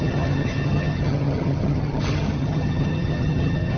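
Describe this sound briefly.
New CRRC-built MBTA Red Line subway train pulling out of an underground station and speeding up past the platform.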